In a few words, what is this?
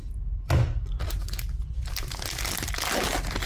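card pack wrapper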